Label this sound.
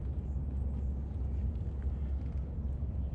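stones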